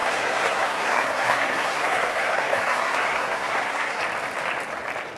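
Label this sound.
applause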